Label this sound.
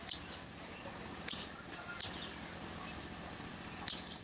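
flowerpecker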